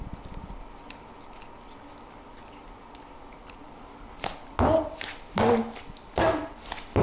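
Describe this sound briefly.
Tortoiseshell cat grooming, licking and nibbling at her fur with short wet mouth sounds.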